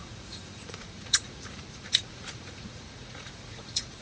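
A man quietly chewing a peeled segment of Palestinian sweet lime, with three short crisp clicks.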